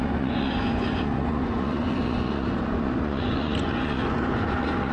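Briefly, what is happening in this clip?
Steady outdoor city background noise: a low rumble with a constant machine hum underneath.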